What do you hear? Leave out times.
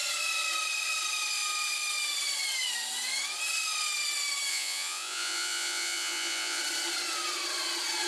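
Delta benchtop band saw running with its blade mounted upside down, teeth pointing up, so it cuts poorly. The motor gives a steady whine whose pitch sags several times as the board is pushed against the blade.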